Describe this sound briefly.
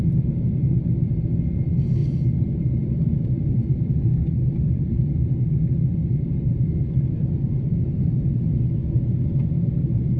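Steady low rumble of a Boeing 777-300ER in flight, heard inside the cabin: its GE90-115B turbofan engines and the rush of air over the fuselage, with a faint steady high whine.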